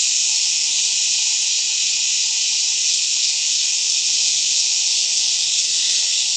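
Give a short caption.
Steady high-pitched drone of an evening insect chorus.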